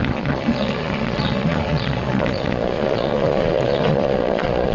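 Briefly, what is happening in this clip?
A Craftsman LT2000 lawn tractor rolling along asphalt as it is pushed by hand, its tyres and chassis making a steady rolling rumble and rattle, with footsteps.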